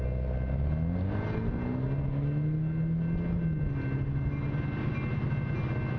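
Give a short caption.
EMD SD40-2 diesel locomotives, two-stroke V16s, running as they approach, with a steady low rumble.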